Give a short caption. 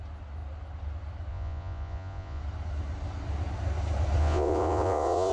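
Approaching train's low rumble growing steadily louder.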